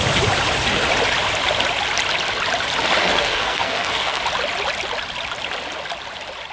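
Shallow stream babbling and rushing over pebbles, a steady splashy wash of water that slowly fades and cuts off just before the end.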